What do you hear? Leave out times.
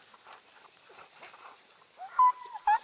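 Husky sled dogs in harness whining and yelping.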